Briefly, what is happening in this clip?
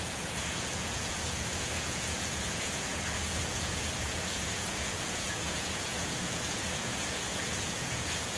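Steady rain falling on a yard and garden: a constant hiss with scattered drop ticks.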